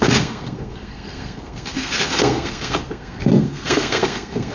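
Hand patting and handling a taped cardboard shipping box: a few separate dull knocks and rustles.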